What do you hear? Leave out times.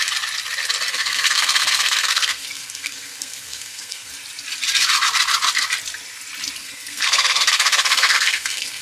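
Tap water running into a sink while a dirty aquarium filter sponge is rinsed under it.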